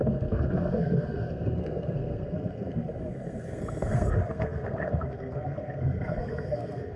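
Underwater recording of air bubbling and gurgling from helmet divers' air-fed diving helmets: a dense, steady, low rumbling churn.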